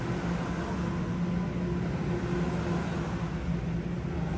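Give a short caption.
Toronto subway train running: a steady loud noise with a low hum held underneath it.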